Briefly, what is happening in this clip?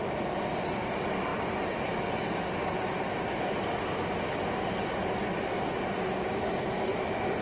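Interior noise of a Singapore MRT North East Line electric train running steadily at speed through an underground tunnel, heard from inside the carriage at the doors.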